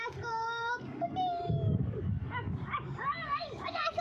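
A young child's high voice calling out and babbling without clear words, in several drawn-out, wavering sounds.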